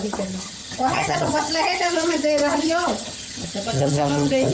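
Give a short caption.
Sliced onions sizzling as they fry in oil in a steel kadhai, stirred and scraped with a flat spatula. Over the frying, a voice without clear words rises and falls in long, wavering notes.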